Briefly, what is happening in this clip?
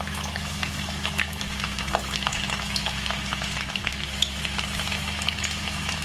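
Three garlic cloves frying in hot oil in a stainless steel pan: a steady sizzle with many small crackles and pops as the garlic flavours the oil for frying fish.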